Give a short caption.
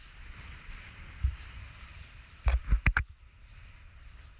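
Wind buffeting the microphone with a steady low rumble while a kiteboard skims over choppy water, spray hissing underneath.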